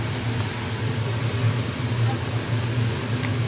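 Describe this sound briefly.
Steady low mechanical rumble with a few light clicks and knocks.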